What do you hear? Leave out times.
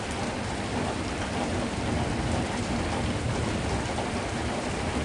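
Heavy torrential rain pouring steadily onto a wet road, paving stones, lawn and tree leaves, a dense even hiss with scattered sharper drop hits close by.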